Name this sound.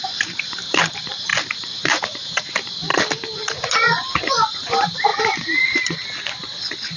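footsteps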